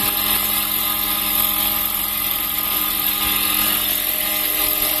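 Electric 800-size scale RC helicopter (Roban Airwolf) hovering just above the ground: a steady whine over the noise of the main and tail rotors.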